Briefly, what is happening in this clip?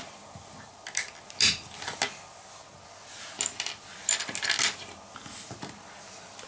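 Plastic K'nex pieces clicking and clattering as rods are snapped into connectors and parts are picked out of a loose pile on a wooden table.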